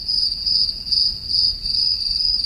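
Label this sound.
thunder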